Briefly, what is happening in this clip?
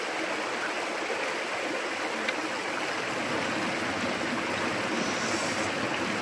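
A stream running steadily over rocks: an even rush of water.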